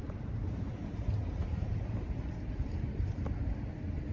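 Wind buffeting the microphone: a low, uneven rumble that swells and dips, growing a little stronger about a second in.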